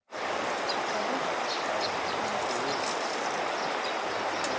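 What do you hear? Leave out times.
River water rushing over a shallow gravelly stretch: a steady hiss with faint high ticks.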